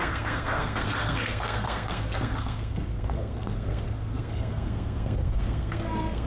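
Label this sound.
applause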